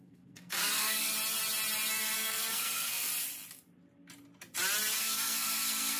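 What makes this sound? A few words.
power tool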